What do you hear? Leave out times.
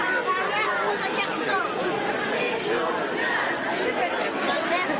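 Crowd chatter, many voices talking at once in a dense, steady babble.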